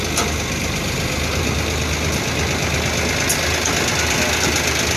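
Eicher tractor's diesel engine running steadily, with a low, even engine note.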